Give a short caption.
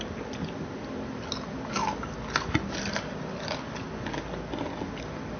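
Close-up eating sounds of crispy pata (deep-fried pork knuckle) and rice.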